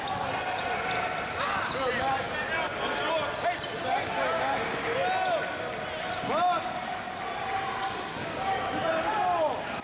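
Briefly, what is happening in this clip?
Basketball game in a gym: a ball bouncing on the hardwood court amid a constant hubbub of voices echoing in the large hall.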